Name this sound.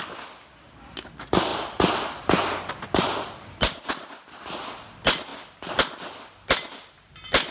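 gunshot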